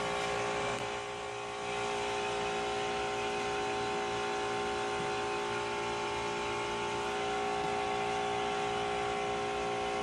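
Trane chiller's compressor running steadily under load: a continuous mechanical hum with several constant tones. It is the unit's bad compressor, running with high back pressure.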